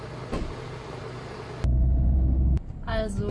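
Steady noise for about two seconds, then an abrupt switch to a loud low rumble of a car for about a second. A brief voice sound follows near the end.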